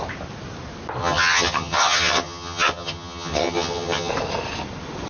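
Metal spoon scraping and scooping mashed potato in a pan, with a few sharp clinks of metal on the pan. The scraping starts about a second in.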